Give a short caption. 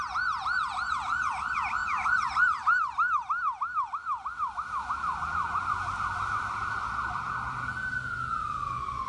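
Emergency vehicle sirens from a responding fire engine and ambulance.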